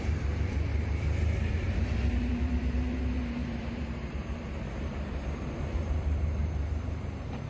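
Train running at a railway station: a steady, heavy low rumble with a noisy wash above it, and a faint steady tone joining briefly about one and a half seconds in.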